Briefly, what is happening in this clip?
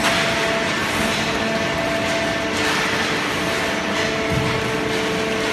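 Fully automatic horizontal baler and its chain feed conveyor running, a steady machine hum of several even tones over a wash of mechanical noise.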